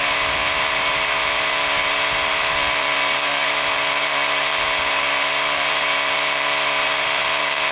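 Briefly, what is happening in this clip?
A small engine runs steadily throughout.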